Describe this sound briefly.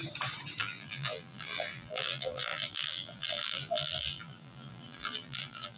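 Clicks, clinks and knocks of small metal and plastic parts being handled as a power sprayer's pump head is fitted back onto its engine.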